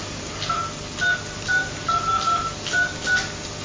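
Mobile phone keypad tones as a number is dialled: a quiet run of about seven short beeps, with one longer beep in the middle.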